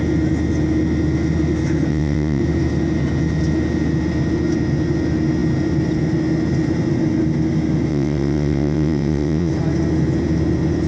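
Steady drone of a Boeing 737-800's CFM56 turbofan engines heard inside the cabin during the climb after takeoff: a loud, even low rumble with a thin steady whine above it.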